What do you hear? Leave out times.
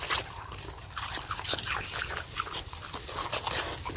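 Huskies eating snow: faint, irregular crunching and crackling as they bite and lick mouthfuls of snow.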